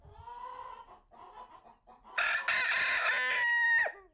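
Chickens clucking softly, then a rooster crows once, loudly, for nearly two seconds from about halfway in, the call dropping in pitch as it ends.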